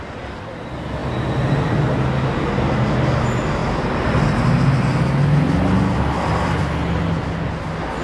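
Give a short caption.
City street traffic at an intersection: car engines and tyres.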